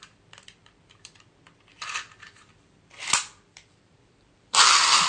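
Small clicks and rustles of hard plastic Beyblade parts being handled, with a sharp click about three seconds in. Near the end comes a sudden, loud rasping rush of noise.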